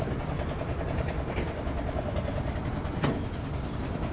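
Fairground Ferris wheel's drive machinery running with a steady rumble and a fast, even rhythmic clatter, with one sharp click about three seconds in.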